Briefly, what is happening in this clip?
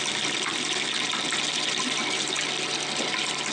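A balloon whisk stirring a thin chocolate pudding mixture of milk, flour, sugar and cocoa in a pot on the heat: a steady wet swishing with small clicks of the wires against the pot, kept up until the mixture boils.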